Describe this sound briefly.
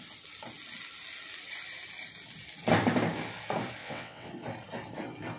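A thick idli-batter dosa frying in an oiled kadai, sizzling steadily.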